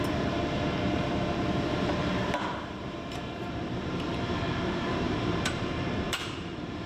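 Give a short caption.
Hand hammer blows ringing metal on metal as a hot carving axe head is worked at the anvil.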